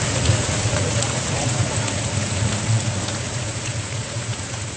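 Leeds tram 399 running away along the rails, a low rumble that fades as it goes, with scattered light ticks over it.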